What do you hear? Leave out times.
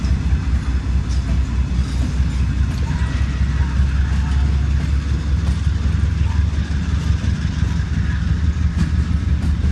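Diesel locomotives, a BNSF GE ES44C4 and Norfolk Southern units, rolling slowly past as a light-engine consist, their engines running with a steady low rumble.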